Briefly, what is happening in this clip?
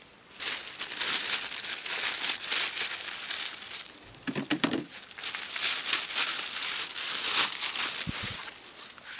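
Footsteps rustling and crinkling through dry ground cover and scattered litter, in long stretches broken by a couple of short pauses.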